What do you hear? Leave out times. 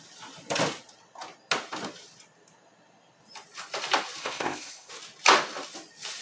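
Frozen sacolé ice pops in plastic bags rustling and clattering against each other as they are taken off freezer shelves by the handful and dropped into the cart's compartment. The sound comes in about four short bursts.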